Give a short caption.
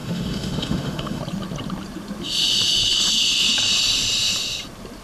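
Scuba diver breathing through a regulator underwater.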